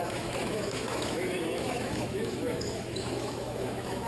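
Players' indistinct voices during a hockey game, with a few sharp clacks of sticks and puck about a second in.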